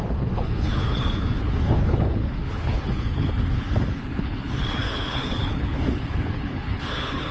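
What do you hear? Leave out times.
Wind buffeting the microphone of a phone mounted on a moving bicycle: a steady low rush of air.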